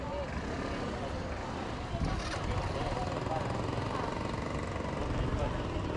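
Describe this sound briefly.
Busy street ambience: a steady low rumble of traffic with indistinct chatter of passers-by.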